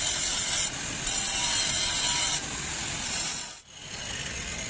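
Loud rasping hiss of metal being ground, with sparks flying, breaking off briefly twice. After a cut near the end comes a steadier, quieter crackling hiss of stick arc welding on the tie rod end.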